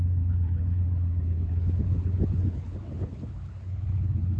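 A motor vehicle running, with a steady low drone. Faint muffled voices come in briefly around the middle.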